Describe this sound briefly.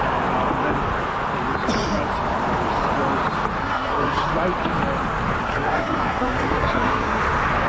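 Steady road traffic noise from cars driving in the lanes alongside, mixed with wind rushing on the microphone of a moving bicycle.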